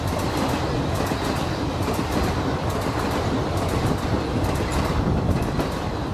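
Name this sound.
train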